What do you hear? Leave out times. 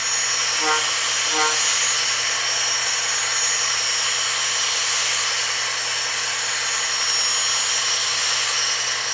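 Union Pacific gas-turbine locomotive sound from an HO scale model's ESU LokSound 5 decoder, played through its two MTH speakers.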